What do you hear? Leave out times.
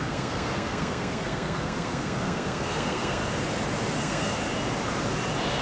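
BTS Skytrain electric train running with rumbling rail noise.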